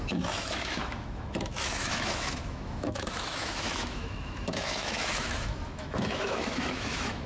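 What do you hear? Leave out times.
Wet concrete pouring from a mixer truck's drum and sliding down the steel chute.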